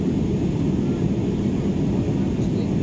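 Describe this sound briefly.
Jet airliner cabin noise in flight: steady engine and airflow noise heard from inside the cabin. It is low-pitched with a constant hum.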